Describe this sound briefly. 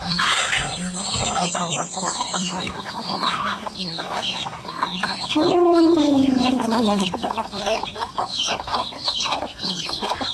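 Flock of free-range native chickens clucking as they forage, over a steady din of high chirping.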